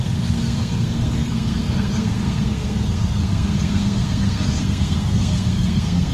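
A steady low rumble, with faint, short, high rising chirps several times through it.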